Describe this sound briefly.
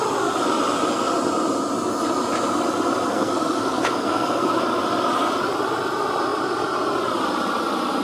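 Long-handled propane torch burning with a steady roar as its flame chars the surface of a chainsaw-carved wooden pumpkin.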